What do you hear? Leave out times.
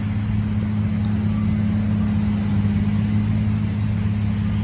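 Combine harvester running steadily while harvesting and unloading grain, an even low drone with no change in pitch.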